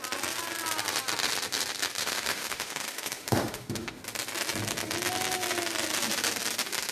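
Firework fountain spraying sparks with a steady hissing crackle, and a sharp firecracker-like bang about three and a half seconds in. The hiss stops at the very end.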